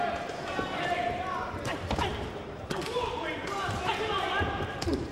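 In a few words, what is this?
boxing bell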